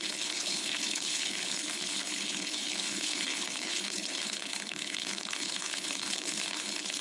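CO2 laser burning into a plastic bottle of bubble solution: a steady hiss over a low machine hum, with scattered faint crackles, cutting off near the end.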